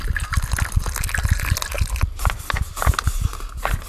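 Boiled water pouring and trickling into a freeze-dried meal pouch, with small crackles and a few sharp ticks from the pouch being handled.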